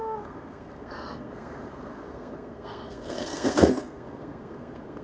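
A woman slurping a mouthful of spicy konjac noodles, one long noisy slurp about three seconds in lasting under a second. A short hummed 'mm' comes right at the start.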